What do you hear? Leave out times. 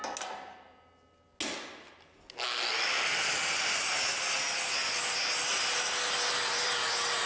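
Angle grinder grinding down the built-up weld on a steel rerailing frog.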